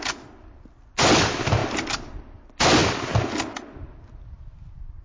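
Browning Maral straight-pull rifle fired twice, about a second and a half apart, each shot loud and echoing away. The opening moments hold the fading echo of the shot before.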